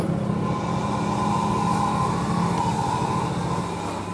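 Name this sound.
engine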